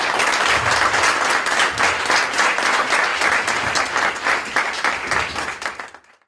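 Audience applauding: many hands clapping densely and steadily, which cuts off suddenly near the end.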